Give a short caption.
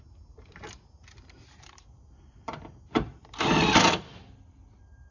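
Milwaukee Fuel cordless driver running down the two 10 mm bolts that hold the air-intake snorkel.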